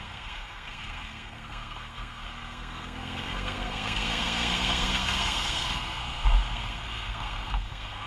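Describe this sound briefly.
Motorcycle engine running under way, mixed with wind noise on the camera, its revs rising and falling with throttle and gear changes.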